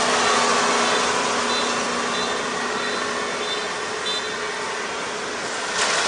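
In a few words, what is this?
engine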